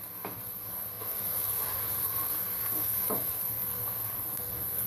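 Potato, onion and tomato masala sizzling in a pot as it is stirred with a spoon, with a few short scrapes of the spoon against the pot.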